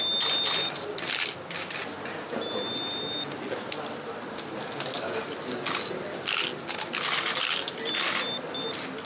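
Camera autofocus beeps and shutter clicks from several cameras photographing a handshake and certificate presentation, over murmured conversation. The short high beeps come in pairs and clusters, mostly near the start and towards the end, with the shutter clicks scattered between them.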